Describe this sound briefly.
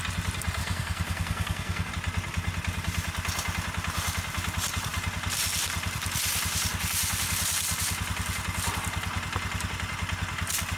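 Polaris 6x6 ATV engine idling steadily.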